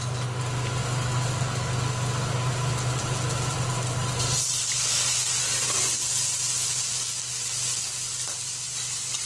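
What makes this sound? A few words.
griddle sizzle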